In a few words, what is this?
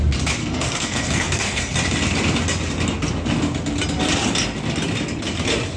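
shopping trolley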